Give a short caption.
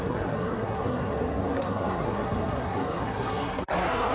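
Steady road traffic noise, a continuous wash of passing vehicles with no single event standing out.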